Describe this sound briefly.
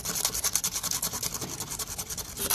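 Sandpaper rubbed by hand in quick back-and-forth strokes over a small knife's handle and steel blade, wet-sanding with black wet/dry abrasive paper.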